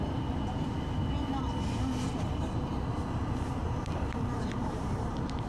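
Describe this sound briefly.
Inside a Tama Monorail car standing at a station: a steady low hum from the car.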